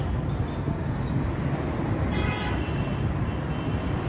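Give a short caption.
Road traffic: a steady rumble of vehicle engines.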